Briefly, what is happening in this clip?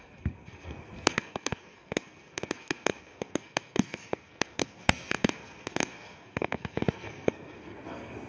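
Aerial fireworks bursting.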